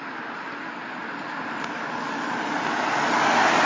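A car approaching along the road, its tyre and engine noise growing steadily louder and peaking near the end.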